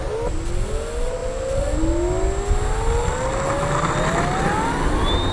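Electric motor and propeller of a 1400 mm P-47 Thunderbolt RC model plane spooling up for a takeoff run. Its whine rises steadily in pitch over several seconds as the throttle is opened, over wind rumble on the microphone.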